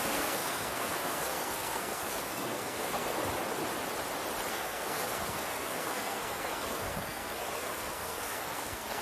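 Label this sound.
ocean waves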